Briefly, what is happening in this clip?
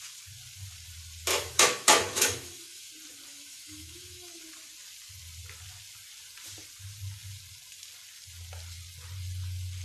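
Vegetables sizzling in a wok on a gas stove while a spatula stirs them.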